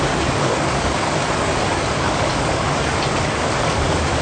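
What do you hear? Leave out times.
Steady rain.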